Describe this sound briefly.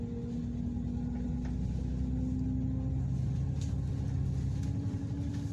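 Bus engine and drivetrain heard from inside the passenger saloon while the bus is under way, a steady low rumble whose pitch rises and falls several times.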